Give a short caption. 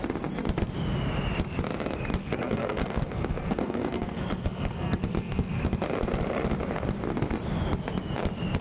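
Fireworks display: a dense, continuous barrage of shell bursts and crackling bangs.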